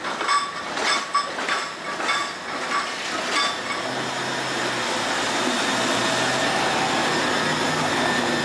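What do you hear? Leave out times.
SEPTA Kawasaki light-rail trolley passing on street track. Its wheels clack over the rails in a run of sharp clicks.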